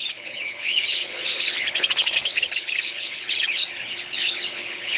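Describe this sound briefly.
A flock of caged budgerigars chattering, a dense unbroken run of rapid chirps, warbles and squawks from many birds at once.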